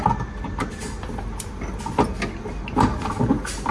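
Scattered light clicks and taps of a screwdriver working at a plastic wiring box for underfloor heating, about half a dozen, the sharpest about three seconds in.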